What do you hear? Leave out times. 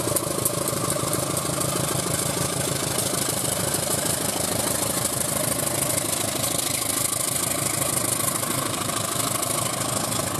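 Two CC 201 diesel-electric locomotives hauling a container freight train past: a steady diesel engine rumble with the wheels clicking over the rails.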